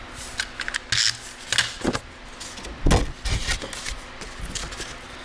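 Sheets of cardstock being handled on a desk and craft mat: a few short papery rustles and slides, then a heavier thump a little over two and a half seconds in as the card is set down.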